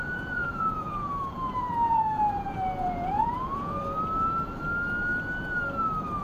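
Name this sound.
siren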